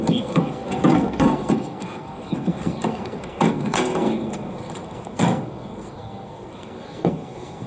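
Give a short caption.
Irregular knocks and clicks of plastic and sheet metal as a microwave oven's cooling fan motor is worked free of its clips and lifted out of the chassis.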